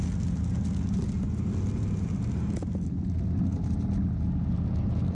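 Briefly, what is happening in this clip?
Can-Am side-by-side UTV engine running steadily at low speed, a constant low drone.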